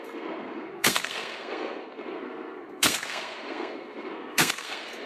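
Russian SKS semi-automatic rifle firing 7.62×39mm, four sharp shots spaced one to two seconds apart, each followed by a long echo that fills the gap to the next.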